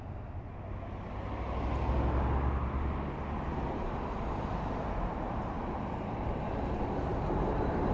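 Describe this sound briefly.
Heritage electric tram running along its track, with wind buffeting the microphone.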